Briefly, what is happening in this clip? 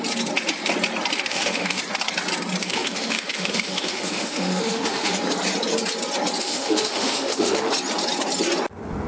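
Industrial shredder crushing material: a dense, irregular run of cracks and crunches.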